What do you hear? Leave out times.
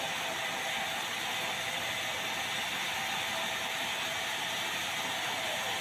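Sawmill band saw and its machinery running steadily through timber, a loud continuous mechanical noise whose character changes abruptly several times.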